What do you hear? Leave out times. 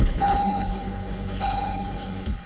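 A 2019 Lexus ES350 F Sport powering up from its push-button start.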